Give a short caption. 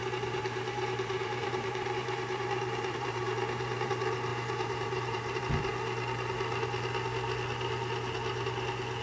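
Motorized display turntable running, a steady mechanical hum of its electric motor with several constant tones.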